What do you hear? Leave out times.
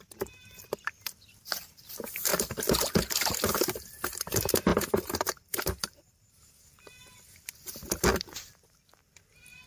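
Freshly caught fish slapping and knocking against a plastic tub as they are handled: scattered knocks.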